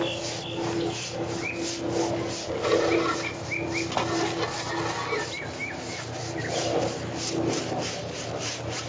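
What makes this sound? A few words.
paintbrush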